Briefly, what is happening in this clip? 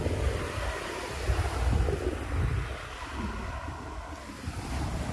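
Small waves breaking and washing over a pebble beach.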